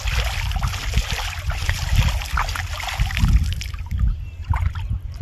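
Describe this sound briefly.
Shallow water splashing and trickling as a fishing line is pulled out of it by someone wading, over a steady low rumble.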